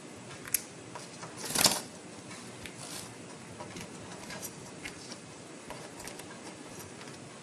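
A budgerigar moving about on a windowsill. Faint scattered ticks and clicks, a sharp click about half a second in, and a short rustle of feathers about one and a half seconds in.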